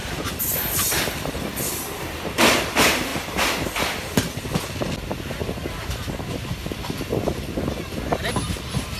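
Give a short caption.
MEMU electric train running on the rails, heard from an open doorway: a steady rumble of wheels and carriage with clatter.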